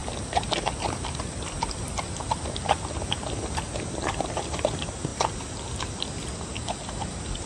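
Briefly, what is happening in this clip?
Dog eating seaweed, dried pollack and beef soup from a bowl: quiet, uneven wet chewing and lapping, with many small sharp clicks and smacks.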